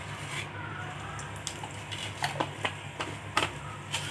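Panch phoron (five-spice seeds) sizzling in hot oil in a karahi, with scattered sharp pops and crackles as the seeds spit.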